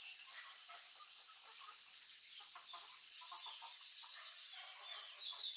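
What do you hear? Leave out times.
A steady, high-pitched insect drone.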